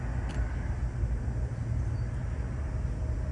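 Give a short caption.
Steady low outdoor rumble, with a few sharp clicks and taps as a cardboard gift box and its contents are handled.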